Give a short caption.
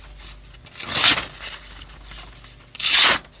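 A freshly sharpened AKM bayonet blade slicing through sheets of paper held in the air.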